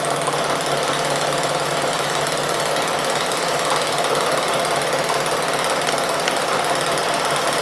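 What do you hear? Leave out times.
TIPTIG hot-wire TIG welding on stainless steel: the arc burns with the filler wire fed into the pool, making a steady, harsh noise.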